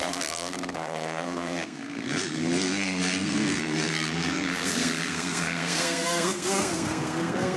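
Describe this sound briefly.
Motocross bikes' engines revving hard and dropping back, over and over, their pitch rising and falling with the throttle and gear changes as they ride round a dirt track.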